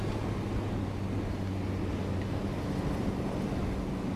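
Yamaha MT-09 SP's three-cylinder engine pulling steadily at low revs while riding, heard on board with wind rush over the microphone. The bike is still being run in, so it is kept low in the rev range.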